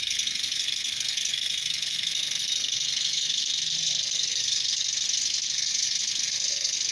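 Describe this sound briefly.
Tiny loudspeaker of an ESU LokSound micro V4.0 sound decoder in a Bemo HOm model of an RhB Tm 2/2 tractor, playing a steady, rattly diesel engine sound as the model runs slowly along the track.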